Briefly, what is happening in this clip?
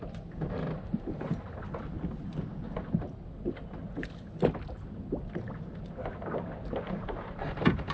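Small waves lapping and slapping against the fiberglass hull of a bass boat.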